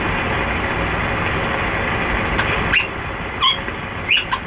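Steady hiss of an old film soundtrack, with a handful of short, high squeaks that slide upward, starting about two and a half seconds in.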